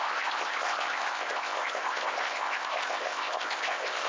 Casting a fishing line by a river
fishing, fish, river